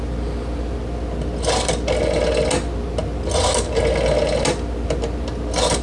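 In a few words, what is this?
rotary phone dial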